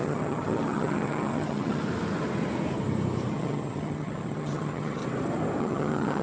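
Steady rumble of a motor vehicle engine running, slowly growing louder, with a thin steady high tone over it.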